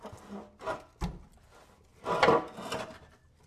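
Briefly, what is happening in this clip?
Rusty steel T-bar crossmember of a Subaru WRX scraping and knocking against the underbody as it is slid out by hand.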